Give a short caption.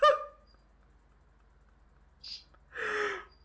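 A young man's stifled laughter, held back behind a hand, coming in several separate bursts.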